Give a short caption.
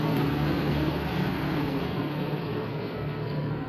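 The small folding knife blade of a paracord survival bracelet slicing through a sheet of paper.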